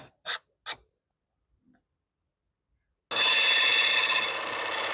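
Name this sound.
scroll saw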